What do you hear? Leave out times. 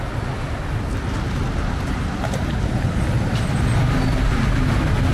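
Street traffic noise.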